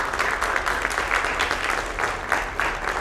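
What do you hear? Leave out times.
Audience applauding.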